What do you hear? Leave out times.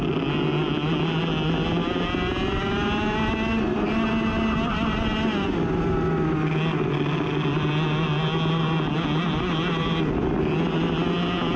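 Racing kart engine under hard throttle.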